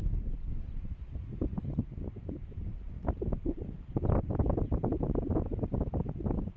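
Wind buffeting the microphone outdoors: a loud, uneven low rumble in gusts, strongest about halfway through.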